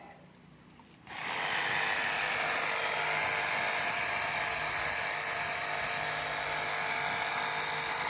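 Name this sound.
power tool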